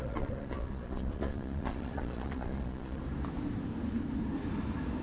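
A rail vehicle running past: a steady low rumble with scattered sharp clicks.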